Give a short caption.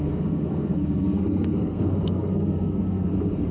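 Heavy-lift helicopter hovering with a load on a long line.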